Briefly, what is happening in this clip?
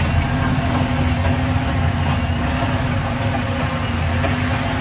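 Caterpillar excavator's diesel engine running steadily with a low drone while the machine works its boom.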